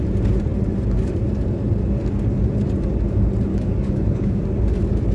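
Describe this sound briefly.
Jet airliner's engines and wheels on its takeoff roll, heard inside the passenger cabin: a loud, steady low rumble.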